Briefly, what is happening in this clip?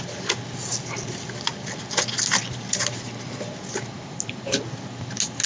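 Paper and sticky tape being handled close to the microphone: irregular crinkles and sharp clicks, with a few louder ones spread through, as tape is put onto the folded paper.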